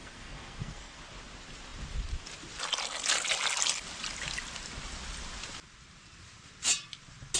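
Cashew juice trickling and pouring into a container, strongest about three seconds in, with two short sharp knocks near the end.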